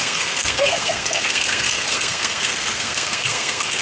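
Steady rain falling on wet ground and puddles, a fine hiss of many small drop impacts. A short squeaky call comes through about a second in.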